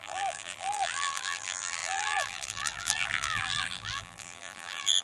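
Young players' voices shouting and calling across an outdoor soccer field, several overlapping in the middle, with a brief high-pitched chirp near the end.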